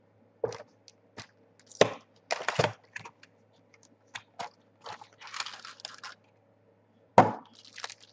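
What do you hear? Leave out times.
Trading card pack wrappers being torn open and crinkled while cards are handled.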